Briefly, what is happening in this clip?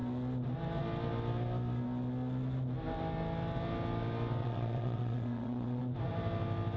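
BMW S54 3.2-litre straight-six of an E36 touring race car, heard from inside the cabin, revving up through the gears with about four quick sequential-gearbox upshifts.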